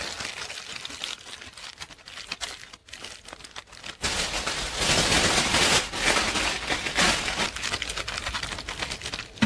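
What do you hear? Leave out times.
Thin kitchen tin foil being scrunched and wrapped by hand around a foil shape, crinkling and crackling.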